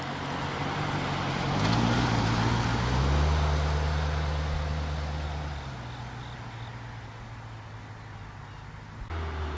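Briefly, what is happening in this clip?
A series of vehicles driving past one after another, engines revving as they pull away: first a C3 Corvette's V8.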